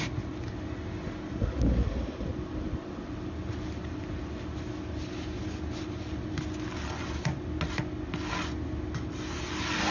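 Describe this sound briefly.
Plastic squeegee dragged across the wet epoxy pore-fill coat on a guitar back.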